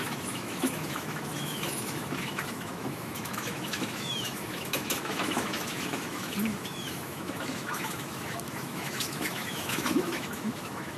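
Young mallard ducks dabbling and feeding on lettuce in a shallow plastic kiddie pool: bills slapping and splashing the water with many small clicks and drips, and a few short high peeps.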